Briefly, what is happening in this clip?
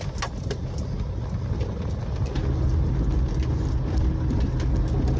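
Jeep Wrangler TJ driving slowly over bumpy grass.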